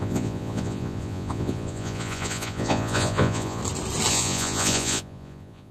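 Omelet cooking in a frying pan: faint sizzling with small clicks and scrapes of a utensil against the pan, growing louder before it cuts off about five seconds in.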